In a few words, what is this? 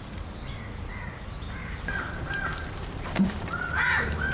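bird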